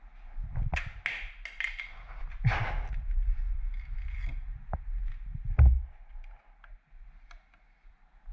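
Hand tools and small metal parts being handled during work on a motorcycle's brake and clutch levers: a run of scrapes and rattles, a few sharp clicks, and one loud knock about five and a half seconds in, then only scattered light ticks.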